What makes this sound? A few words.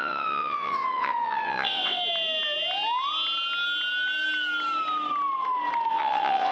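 siren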